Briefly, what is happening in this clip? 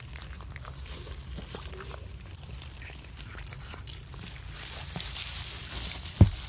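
Toy poodle mother chewing and licking as she eats the remains of the amniotic sac after whelping a pup: faint, irregular chewing and clicking sounds.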